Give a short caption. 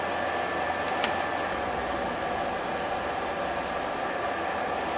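Scattered light clicks and knocks of the rusty steel cleaver tang being handled.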